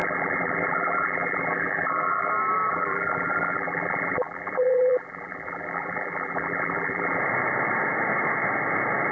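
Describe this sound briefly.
Shortwave receiver audio from an RSP1A software-defined radio tuned near 5.29 MHz: band static hiss that swells up after a brief dropout, with two faint steady whistles of carriers in the passband.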